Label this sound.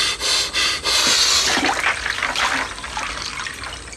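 breathing, water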